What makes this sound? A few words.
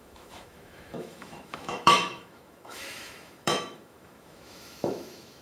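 dishes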